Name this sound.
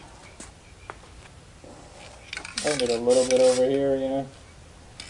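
spray paint can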